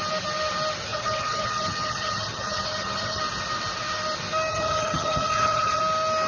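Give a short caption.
Handheld pneumatic air pen buzzing steadily against the stone around an ammonite, a high tool buzz over air hiss.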